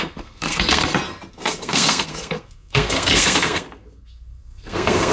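Metal brake line tubing and a hand tube bender being handled on a wooden workbench: about four short scraping, rubbing clatters, with a sharp knock about a second in and another about three seconds in.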